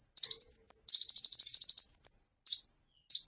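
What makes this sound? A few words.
sunbird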